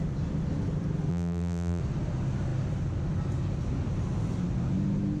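Street traffic running close by: a steady, loud rumble of motorbike and car engines with no breaks.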